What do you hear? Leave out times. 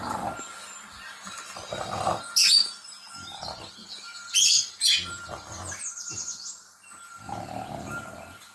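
Recorded birdsong, repeated high chirps and trills, playing from a television.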